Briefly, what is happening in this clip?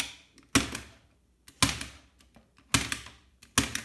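A household stapler, opened flat, being pressed down again and again to drive staples through wet watercolour paper into gator foam board.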